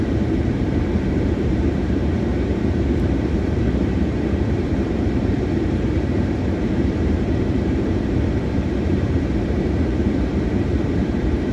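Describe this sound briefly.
Steady low rumble and hum inside a car's cabin as the car stands waiting at a traffic light.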